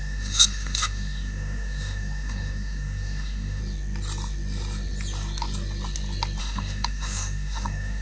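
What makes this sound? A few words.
rooster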